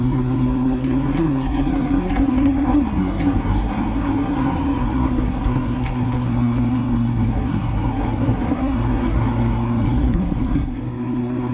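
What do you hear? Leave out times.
Toyota MR2 race car's mid-mounted engine heard from inside the cabin, running steadily at low revs under light load as the car rolls slowly into the pit lane.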